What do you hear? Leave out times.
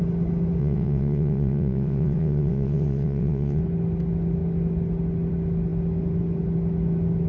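Cabin noise of a Boeing 737-800 heard from a seat over the wing, its CFM56-7B engines at low taxi power: a steady hum with two low tones held level, no spool-up.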